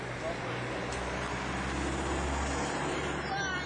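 A motor vehicle passing by, its low engine hum swelling to a peak about two and a half seconds in and then fading, over the chatter of the market crowd.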